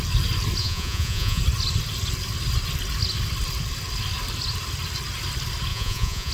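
Wind buffeting the microphone, a steady low rumble, with faint short high chirps recurring about once a second.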